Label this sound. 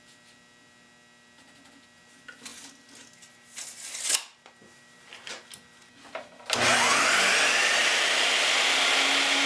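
miter saw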